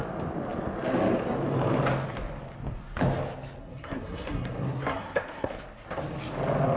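Skateboard wheels rolling on a concrete floor with a steady rumble, and a few sharp clacks of the board, the loudest about two and a half seconds in.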